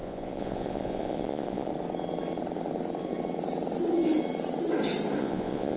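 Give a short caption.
Steady muffled rumble of radio-controlled model trucks running on a wooden floor.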